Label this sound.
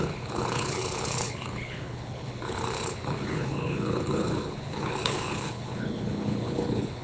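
cat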